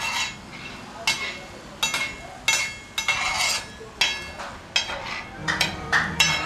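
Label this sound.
spatula on griddle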